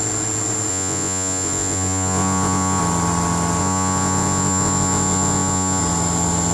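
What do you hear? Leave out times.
CNC machining center face milling 303/304 stainless steel dry with an indexable-insert face mill: a steady machine hum under a constant high whine.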